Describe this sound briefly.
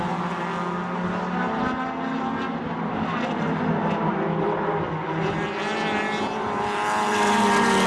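Race car engines running hard on a short oval track.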